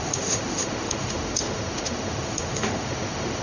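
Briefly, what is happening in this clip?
Small steel parts of a Mauser C96 Broomhandle locking frame clicking and tapping together as the safety lever is fitted into it by hand.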